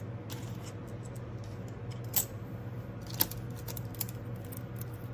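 Light clicks and taps of plastic nail-polish swatch sticks being handled and set down on a table, with two sharper clicks about a second apart near the middle, over a faint steady low hum.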